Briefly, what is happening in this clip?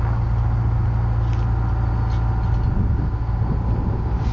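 A steady engine drone, as from the pump feeding a fire hose, under the hiss of a hose nozzle spraying foam solution onto a burning car.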